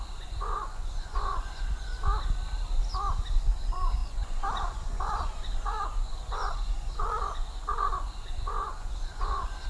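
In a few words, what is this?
bird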